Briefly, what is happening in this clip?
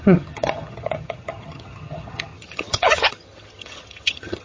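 Scattered plastic clicks and knocks from a Nerf Flyte CS-10 blaster's shell being handled and pried at while a stuck part is worked open.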